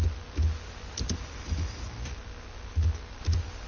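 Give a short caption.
Computer keyboard keystrokes: slow, uneven typing, one key at a time with short pauses between. Each press is a sharp click with a low thud.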